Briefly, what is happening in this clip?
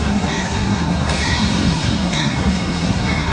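Union Pacific diesel locomotive running slowly past at close range with a steady low engine rumble, leading a train of freight cars.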